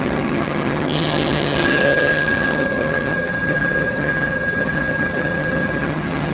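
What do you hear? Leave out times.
Electric commuter train at a station.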